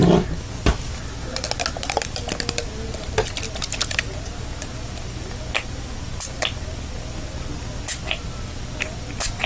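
Handling of a plastic fragrance-mist spray bottle: scattered soft clicks and taps, a quick run of them about one and a half seconds in, and a few short spritzes from its pump nozzle.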